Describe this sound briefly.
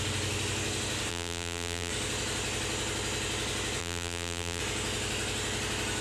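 Steady, unbroken machine hum with a strong hiss over it, like a running motor or fan.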